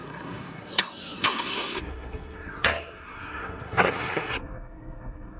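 A large Chinese dao blade, forged from a chainsaw bar, slashing through hanging plastic water bottles. Two sharp cuts about two seconds apart, each followed moments later by a short splash of water gushing out onto the ground.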